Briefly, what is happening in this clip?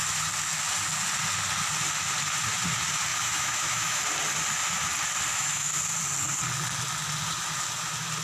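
Water spinach sizzling as it is stir-fried in a steel wok.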